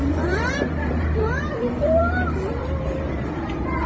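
A toddler's wordless vocalizing: several short high calls that rise and fall in pitch, over a steady low hum.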